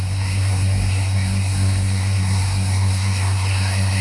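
Packing machinery running with a loud, steady low electric hum that does not change.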